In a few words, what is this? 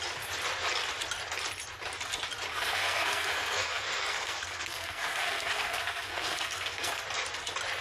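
brass cases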